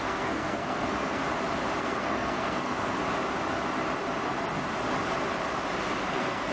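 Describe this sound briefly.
Santiago Metro NS93 rubber-tyred train running through a tunnel, heard from inside the car: a loud, steady rumble of running noise with faint whining tones.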